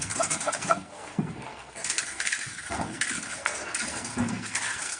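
Commotion of a working dog doing bite work on a decoy: scuffling and rustling throughout, with a few short high whines in the first second.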